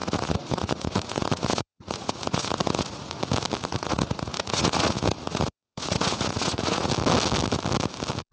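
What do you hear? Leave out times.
Loud, continuous crackling noise from a faulty, distorted audio signal that buries a man's speaking voice.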